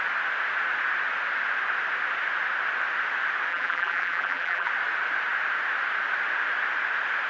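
Steady hiss on a fighter jet's cockpit radio or intercom audio, thin and narrow like a radio channel, with no one talking.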